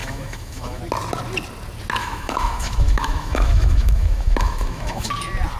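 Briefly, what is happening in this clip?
Pickleball rallies: hard paddles striking the plastic ball, many sharp pops at irregular intervals, some in quick runs.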